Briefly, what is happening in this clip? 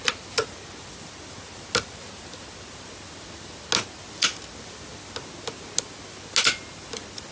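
A short hook pick and an Allen-key tension wrench working the pin tumblers of an American Lock 1100 five-pin padlock.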